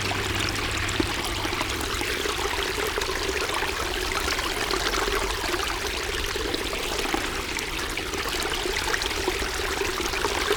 fourth pond, piramida, maribor - in need for a poema
Maribor, Slovenia, 21 February 2014